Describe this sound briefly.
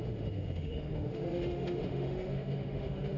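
Subaru rally car's engine running hard at stage speed on a gravel forest road, heard from inside the car, with tyre and gravel rumble and a couple of sharp knocks from the rough road. The sound is two passes of the same car laid together, one in each ear.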